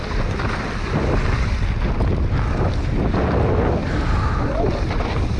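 Wind buffeting the microphone of a camera on a mountain bike at speed downhill, mixed with the tyres rolling over loose gravel and stones and the bike rattling over the bumps.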